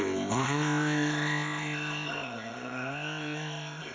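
Radio-controlled car's motor running hard with a chainsaw-like buzz. Its pitch dips low and jumps back up about half a second in, holds nearly steady, then drops near the end.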